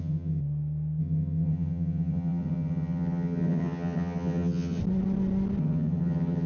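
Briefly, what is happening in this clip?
Supercharged 2007 Honda Civic Si 2.0-litre four-cylinder engine, heard from inside the cabin, revving hard as the car pulls away and accelerates on track.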